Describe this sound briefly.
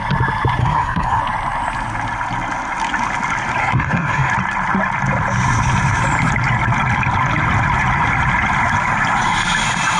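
Underwater sound picked up through a camera housing: a steady hiss and low rumble.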